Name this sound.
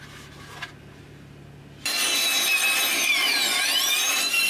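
bandsaw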